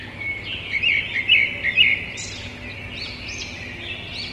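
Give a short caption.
Several birds chirping and calling in quick, overlapping phrases of short rising and falling notes, over a faint steady low hum.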